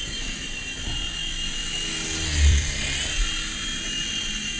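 Small indoor remote-control helicopter in flight, its electric rotor motors giving a steady high whine. The pitch sags briefly about halfway through and climbs back, with a dull low bump at the same moment.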